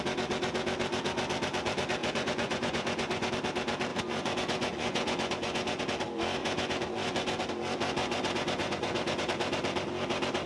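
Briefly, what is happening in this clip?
LSX V8 pickup doing a burnout: the engine is held at high, steady revs while the rear tyres spin in clouds of smoke.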